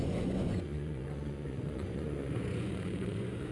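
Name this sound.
truck engine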